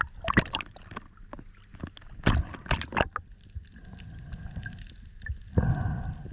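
Underwater sound picked up by a diver's camera: gurgling, sloshing water broken by irregular sharp clicks and knocks.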